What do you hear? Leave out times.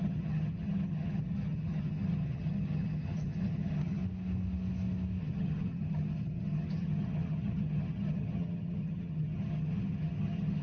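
Steady drone inside the cabin of an Embraer ERJ-135 regional jet taxiing with its engines at idle.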